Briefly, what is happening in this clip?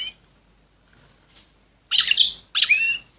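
Female European goldfinch calling in short clusters of high, twittering chirps.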